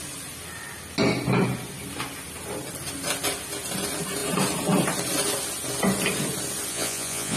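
A metal wok set down on a gas stove's grate with a clank about half a second in, then light clatters of kitchenware and another sharp knock near the end.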